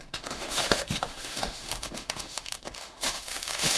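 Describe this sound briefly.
Cardboard of a Bowman's Best baseball card hobby box being torn and pulled apart by hand, in stretches of tearing and rustling with short pauses between them, and a couple of sharp snaps. Wrapped card packs crinkle as they are handled.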